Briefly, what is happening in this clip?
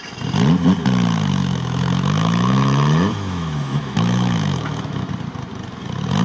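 Lifted off-road ZAZ Zaporozhets revving hard in sand: the engine rises and falls in repeated bursts, eases off mid-way.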